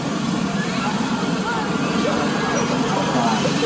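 Outdoor ambience: faint, indistinct voices of people chatting in the background over a steady low hum of noise.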